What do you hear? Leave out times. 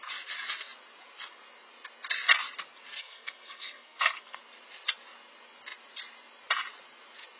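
Small pieces of fossilized stingray mouth parts clicking and clattering on a plastic tray as they are dropped and shuffled by hand. The clicks are irregular and sharp.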